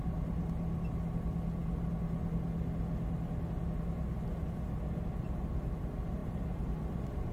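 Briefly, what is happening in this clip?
Semi truck's diesel engine and tyre noise heard inside the cab while cruising at highway speed: a steady low hum that holds an even pitch and level throughout.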